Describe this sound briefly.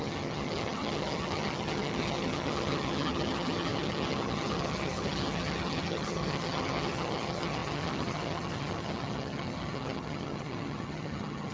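O-gauge electric model train running on three-rail track: a steady rumble of the diesel units' motors and wheels on the rails.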